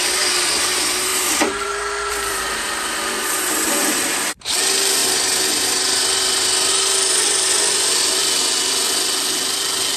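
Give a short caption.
An oscillating multi-tool buzzes against the steel seam of the tailgate's glass surround, its pitch sagging and recovering under load.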